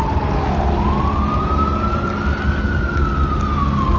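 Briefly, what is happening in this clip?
Emergency vehicle siren in a slow wail.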